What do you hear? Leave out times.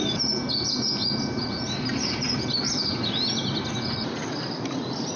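Small songbirds chirping and singing in scattered bursts over a steady outdoor hiss.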